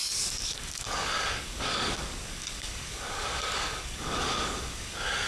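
A man breathing close to a headset microphone: a breathy exhale at the start, then faint slow breaths, with a few small clicks.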